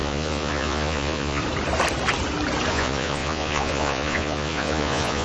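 Footsteps wading through shallow floodwater, faint sloshing and small splashes over a steady low wash of water.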